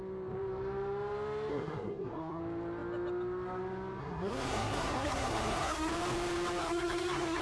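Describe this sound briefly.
Porsche 991.1 GT3 RS flat-six with a full Sharkwerks exhaust over stock headers and cats, accelerating hard. The pitch climbs and drops sharply at each quick upshift, several times over.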